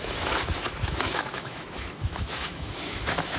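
Irregular rustling and crinkling of a waterproof military poncho as it is pulled down over the head and settled around a crouching body, with wind rumbling on the microphone.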